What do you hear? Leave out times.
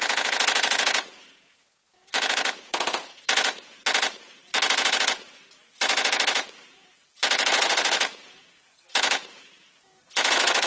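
Belt-fed machine gun on a tripod firing about fifteen short bursts of automatic fire.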